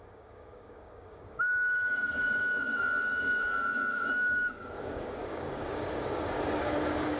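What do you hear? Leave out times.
SBB Cargo Re 421 electric locomotive approaching with a container freight train: a rumble that grows louder.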